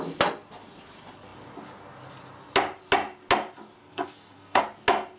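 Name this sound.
hand saw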